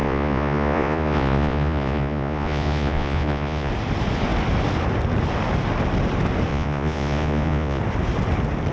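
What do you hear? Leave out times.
Heavy wind buffeting the camera microphones of a tandem skydive in freefall, a steady rush with no voices.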